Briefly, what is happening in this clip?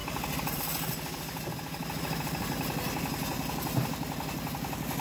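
Homemade bandsaw mill running steadily, its blade cutting lengthwise through a teak log.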